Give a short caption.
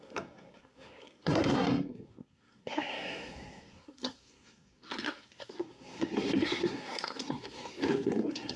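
Water sloshing and splashing in a plastic bucket as hands work a spool of monofilament fishing line soaking in it, getting the line that slipped off back onto the spool; irregular splashes and knocks.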